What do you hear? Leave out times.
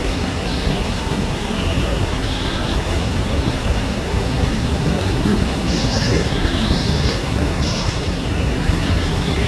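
Small birds chirping and singing in quick, scattered phrases over a steady low background rumble.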